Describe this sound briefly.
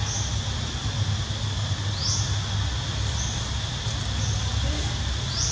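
Outdoor ambience: a steady high insect drone over a low rumble.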